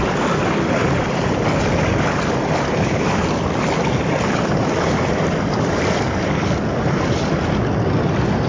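Ocean surf washing over the sand in shallow foam, with wind rumbling steadily on the microphone.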